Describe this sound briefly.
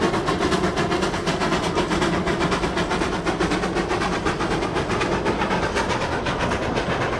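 Steam whistle of Denver & Rio Grande 425, an 1895 Baldwin narrow gauge steam locomotive.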